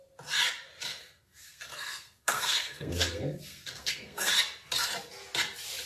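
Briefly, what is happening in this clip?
Steel spoon stirring a dry flour-and-sugar mix in a steel pan.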